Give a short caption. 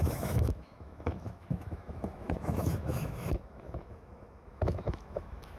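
Handling noise from a camera being moved.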